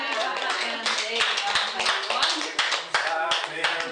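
A small audience applauding, many quick irregular claps, with voices talking over the clapping as a talk ends.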